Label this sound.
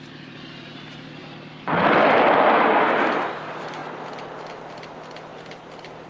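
rocket salvo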